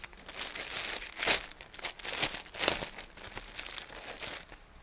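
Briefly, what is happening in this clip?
Plastic wrapping and clothes crinkling and rustling as they are handled, in irregular bursts with a few light knocks.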